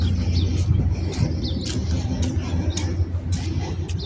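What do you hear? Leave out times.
Small birds chirping now and then over a steady low rumble.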